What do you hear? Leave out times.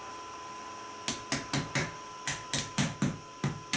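Soft-faced mallet tapping wooden strips down into slots in a wooden fixture board: a few single knocks.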